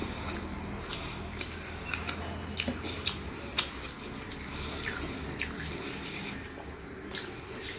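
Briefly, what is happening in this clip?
Fingers mixing and squishing rice with poppy-seed paste on a plate, and chewing, heard as scattered soft wet clicks and smacks over a steady low hum.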